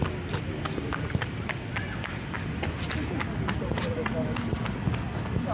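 Footsteps on paved ground: sharp, irregular clicks several times a second, over faint, indistinct voices of people some way off.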